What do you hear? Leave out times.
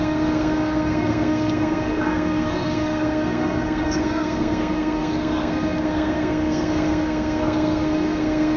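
SEPTA commuter train hauled by an AEM-7 electric locomotive approaching slowly.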